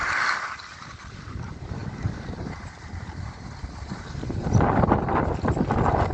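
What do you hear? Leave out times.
Skis sliding and scraping over packed snow, with wind buffeting the microphone; the hiss swells and fades several times.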